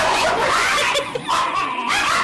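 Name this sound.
dog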